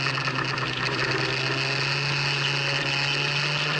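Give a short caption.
Motorcycle engine running while riding at cruising speed.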